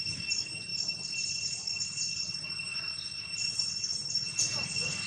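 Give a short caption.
Forest insects.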